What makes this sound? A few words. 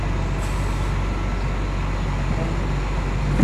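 garbage truck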